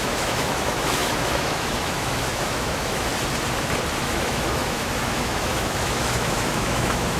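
Steady wind noise on the microphone over the wash of choppy water, an even rush with a heavy low rumble and no distinct events.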